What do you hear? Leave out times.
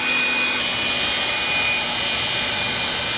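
Motorised air blower pushing air through a PVC pipe into a fire pit to make the fire burn harder: a steady rush of air with a thin, steady high whine.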